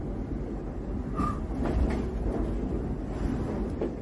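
Steady rushing rumble of an IMOCA 60 racing yacht's hull driving through the sea, heard from inside the cabin, with a brief high tone about one and a half seconds in and a couple of knocks about two seconds in.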